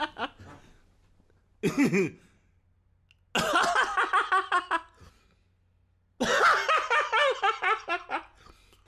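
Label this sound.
laughter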